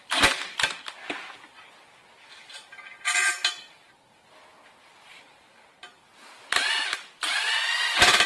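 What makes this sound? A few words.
impact drill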